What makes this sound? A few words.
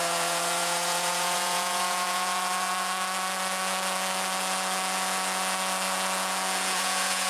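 motorcycle engine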